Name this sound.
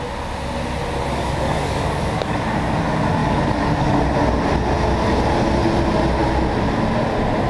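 rumble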